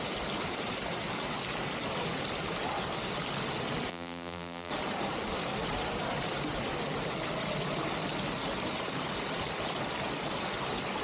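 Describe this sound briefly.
Steady rush of flowing, splashing fountain water.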